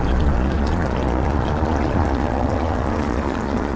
zürich 8 - zolliker-/ecke altenhofstrasse, brunnen
zolliker-/ecke altenhof-strasse